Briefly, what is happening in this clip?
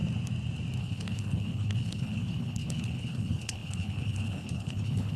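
Steady high-pitched chorus of frogs chirping, with the scattered pops and crackles of a wood campfire.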